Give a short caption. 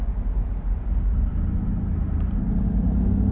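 Toyota LandCruiser 76 Series four-wheel drive driving: a steady low engine hum mixed with rattles and road noise.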